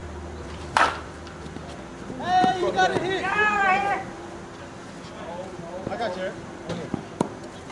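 A bat hitting a slowpitch softball: one sharp crack about half a second in, followed a moment later by players shouting and cheering.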